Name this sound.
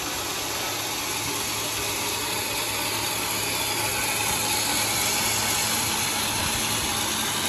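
sawmill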